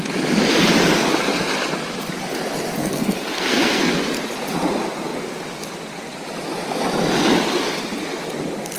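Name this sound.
waves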